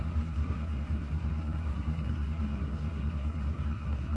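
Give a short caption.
Steady low rumble of an idling engine.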